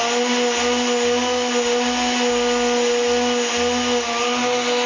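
Countertop blender running steadily at full speed, a constant motor hum, liquefying beetroot slices in water.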